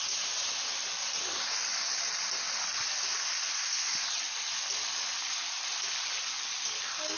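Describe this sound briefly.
Chicken pieces in spiced masala sizzling in hot oil in a steel kadai, stirred now and then with a spatula.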